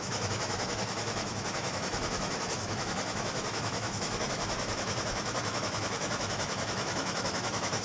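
Ghost-hunting spirit box sweeping through radio stations: a steady hiss of static with a fast, even pulsing.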